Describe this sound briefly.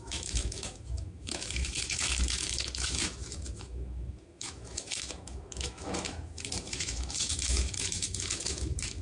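Chocolate bar wrappers torn open and crinkled by hand, a KitKat's plastic wrapper and inner foil among them, in irregular bursts of crackling and tearing.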